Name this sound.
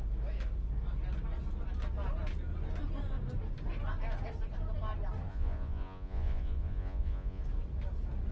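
bus engine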